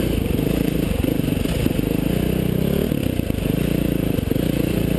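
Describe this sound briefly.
KTM 530 XC-W dirt bike's single-cylinder four-stroke engine running on a rough trail, its note rising and falling with the throttle, with the clatter of the bike over rocky ground.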